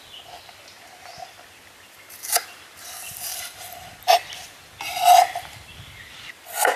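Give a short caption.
Chef's knife slicing green onion and garlic cloves on a wooden cutting board.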